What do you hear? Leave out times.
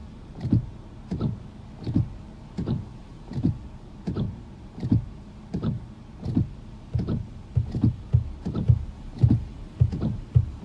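Car windshield wipers running at a steady fast setting, heard from inside the car.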